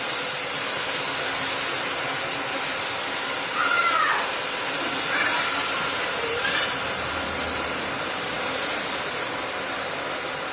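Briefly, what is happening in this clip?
Gravity-feed paint spray gun hissing steadily with compressed air as it sprays a coat of paint.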